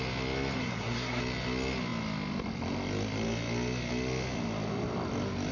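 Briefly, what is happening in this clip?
Small moped engine running while riding, its pitch rising and falling several times as the throttle opens and closes.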